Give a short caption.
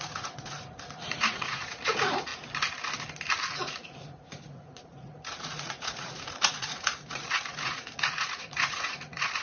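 Two plastic Rubik's cubes being turned quickly, a fast run of small clicks and rattles from the twisting layers, with a few short pauses.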